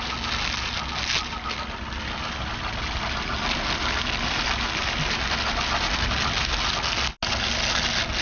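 Plastic instant-noodle wrapper crinkling and rustling as the dry noodle block is broken into a steel tin, over a steady low rumble.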